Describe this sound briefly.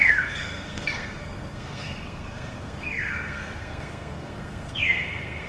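Bird calling over and over.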